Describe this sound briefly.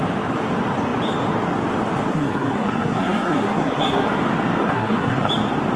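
Steady background din of distant road traffic.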